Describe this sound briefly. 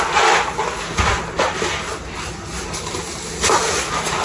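A cardboard box of boxed mac and cheese being handled.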